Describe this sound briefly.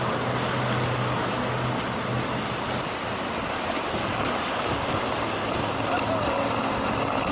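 Motorboat engine running as a boat passes.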